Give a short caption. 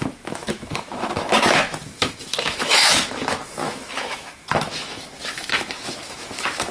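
A cardboard box being unpacked by hand.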